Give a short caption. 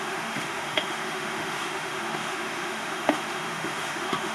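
Steady room hiss with a scattering of faint, irregular clicks.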